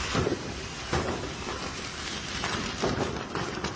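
Fireworks going off in a burning fireworks shop: a dense, irregular crackle of small explosions with several louder bangs among them.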